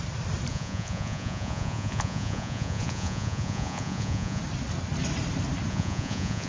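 Steady low outdoor rumble, with a few faint clicks over it.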